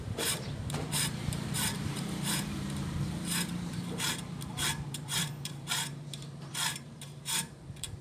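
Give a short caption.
A hand file being stroked across the teeth of a handsaw, sharpening it.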